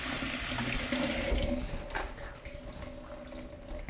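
Kitchen sink tap running while hands are washed under it; the water shuts off about one and a half seconds in.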